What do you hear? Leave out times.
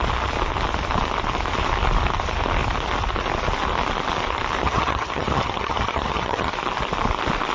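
Steady rain falling, a dense patter of drops on wet ground and surfaces.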